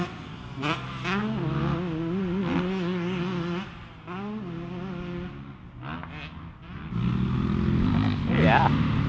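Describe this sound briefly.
Motocross dirt bike engines revving around a track, the pitch climbing and dropping again and again with throttle and gear changes.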